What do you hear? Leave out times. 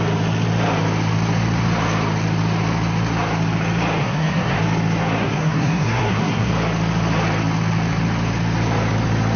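1958 Cockshutt 540 tractor's four-cylinder flathead engine running at a steady speed, with an even low drone that does not change.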